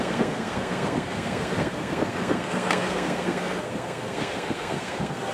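Sea water rushing and splashing along the hull of a sailing yacht under way, with wind buffeting the microphone. A faint low steady hum comes and goes, and there is one brief click about halfway through.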